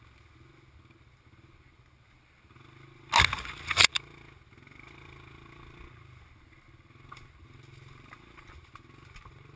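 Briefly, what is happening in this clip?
Mini bike engine running steadily while the bike rolls over rough forest ground, with scattered knocks from the bumps.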